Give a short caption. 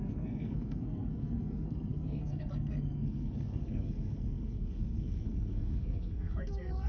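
Steady low road-and-engine rumble inside a moving car's cabin, with a voice faintly over it.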